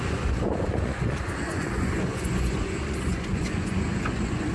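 Boat engine running steadily, a low rumble.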